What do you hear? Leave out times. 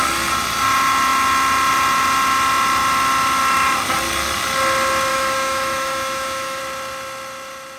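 Grizzly G0759 milling machine cutting a pocket in a metal plate with an end mill: a steady, loud whine of spindle and cutting with several held tones.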